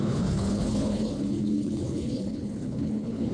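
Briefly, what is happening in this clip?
Brisca F1 stock cars racing on an oval, several V8 engines running together. Their pitch shifts up and down as the pack lifts and accelerates through the bend.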